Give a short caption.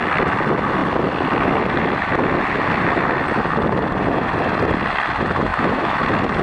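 Light helicopter running on the ground with its main rotor turning: a loud, steady engine and rotor noise.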